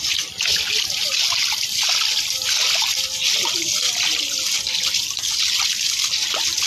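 Muddy water splashing, sloshing and dribbling as hands scoop and fling water out of a shallow puddle, with many small splashes and drips.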